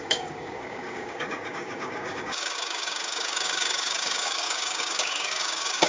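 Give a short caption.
A steel caliper scrapes across a knife blade with a few sharp clicks as the blade is marked.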